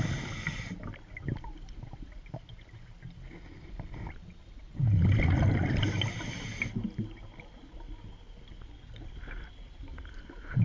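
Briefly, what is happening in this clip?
Scuba diver breathing through a regulator underwater.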